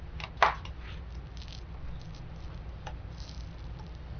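Small paint roller rolling wet bottom paint onto a fibreglass rudder, with soft sticky clicks and swishes over a steady low hum.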